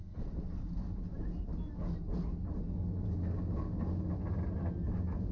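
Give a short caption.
Hiroshima Electric Railway type 1000 tram running along its line, heard from inside the passenger cabin: a steady low rumble of wheels and motors, with a few sharp clicks from the wheels on the track.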